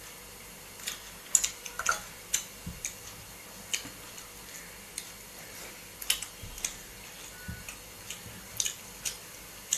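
Irregular wet clicks and smacks of a person eating rice with his fingers: lip smacks and chewing, with fingers gathering food off a metal plate.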